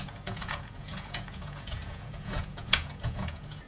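Block of cheese being grated on the coarse side of a stainless steel box grater: a run of quick scraping strokes, with a couple of sharper clicks.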